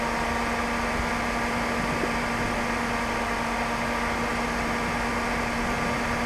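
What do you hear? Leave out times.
Steady mechanical hum with a constant low tone, like an idling engine or a running fan.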